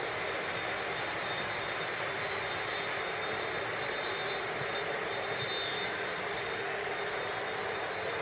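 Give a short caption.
Several O gauge model trains running at once on three-rail track: a steady mechanical rumble and whir of wheels and motors, with a thin high whine throughout.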